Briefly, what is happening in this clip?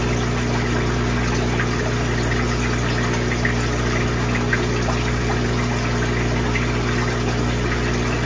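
Aquarium pumps and filters running: a steady low electrical hum over the wash of moving water.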